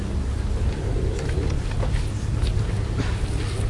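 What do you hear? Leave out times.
Wind rumbling on the microphone, a steady low noise with a few faint ticks.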